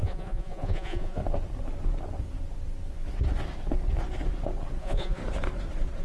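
Hands crocheting with macrame yarn: soft rustling and scraping of the yarn and hook as stitches are pulled through, with a few light knocks, the sharpest about three and five seconds in.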